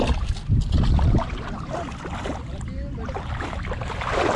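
Wind buffeting the microphone in gusts, loudest about a second in, over a steady wash of sea water.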